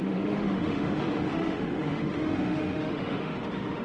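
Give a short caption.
Custom off-road go-kart's engine running steadily as the kart drives slowly over grass and mud.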